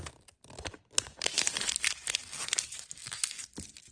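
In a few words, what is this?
paper leaflet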